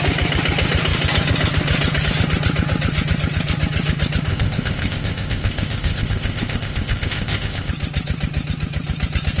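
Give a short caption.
Tractor engine running steadily, each firing pulse distinct over a low rumble.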